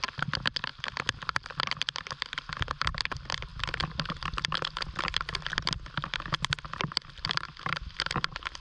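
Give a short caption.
Heavy rain shower pelting a river's surface among mangroves: a dense, steady patter of raindrops, with many close, sharp drop hits.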